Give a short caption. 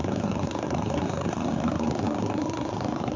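Briggs & Stratton vertical-shaft riding-mower engine running steadily through a bare iron exhaust pipe with no muffler, really loud.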